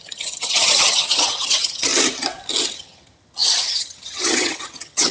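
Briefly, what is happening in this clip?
Packaging wrap being torn and crumpled by hand as a statue part is unwrapped.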